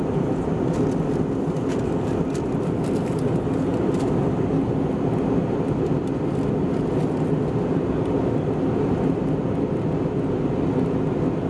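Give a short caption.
Steady in-flight cabin noise of an Airbus A320-214 airliner, heard from a window seat: the low, even rush of airflow and engine drone, with a few faint ticks.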